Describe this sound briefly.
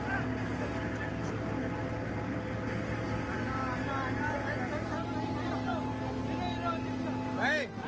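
Steady hum of an idling engine under a crowd of people talking over one another.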